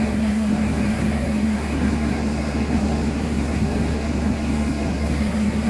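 A small charter fishing boat's engine running steadily underway: a loud, even drone with a constant hum and no change in pitch.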